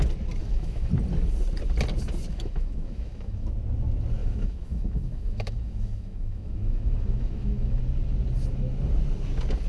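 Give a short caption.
Inside a vehicle's cabin while driving on a rough dirt road: a steady low rumble of engine and tyres, broken by occasional sharp knocks as the vehicle jolts over ruts and bumps.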